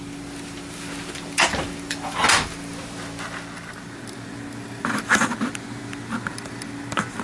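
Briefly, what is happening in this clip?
Scattered sharp knocks and clicks.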